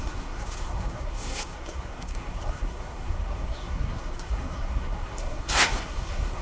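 Water dripping and splashing as a wire-mesh funnel crayfish trap is handled over a pond's edge, with two brief louder splashes, about one and a half seconds in and about five and a half seconds in, over a steady low rumble.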